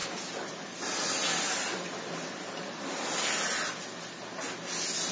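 Felt-tip marker drawing long straight lines on paper: a hiss on each stroke, about four strokes of roughly a second each with short pauses between.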